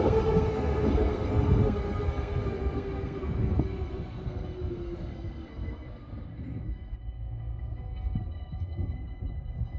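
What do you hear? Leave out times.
Passenger train arriving and braking into a station platform.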